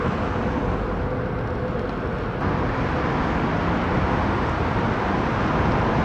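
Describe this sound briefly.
Steady outdoor background noise of a city harbour and shipyard: a constant hum of distant traffic and machinery.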